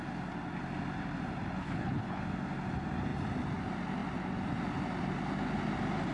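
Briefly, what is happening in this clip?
JCB 3DX backhoe loader's diesel engine running steadily under load while the front loader bucket pushes and levels soil.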